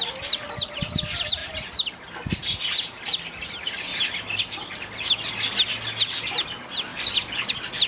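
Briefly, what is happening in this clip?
Chicken chicks peeping continuously.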